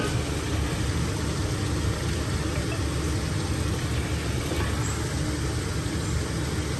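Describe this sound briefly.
Onion-tomato masala frying in a pot with a steady sizzle as goat trotters are added to it, over a steady low hum. A faint tick or two comes as the pieces go in.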